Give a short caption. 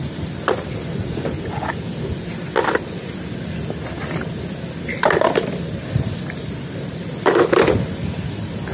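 Mud-covered toy vehicles being picked up and knocked down against a tray and container.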